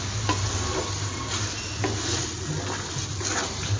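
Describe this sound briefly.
Spatula stirring boiled urad dal into oily masala in a metal pan, with scattered scrapes against the pan bottom over a steady sizzle of frying.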